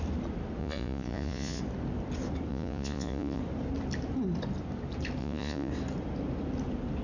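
Close-up chewing and wet mouth sounds of a person eating beef and rice noodles, with scattered small clicks. About halfway through there is a brief falling hum from the eater's voice, the loudest moment.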